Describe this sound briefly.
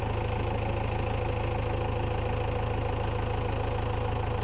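A few knocks.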